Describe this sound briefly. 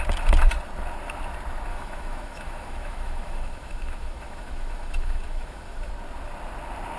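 Tyres rolling over a loose gravel track, heard through wind buffeting the mounted action camera's microphone, with a few sharp knocks from bumps.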